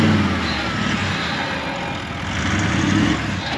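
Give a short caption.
A four-wheel-drive ute's engine towing a boat trailer through soft beach sand.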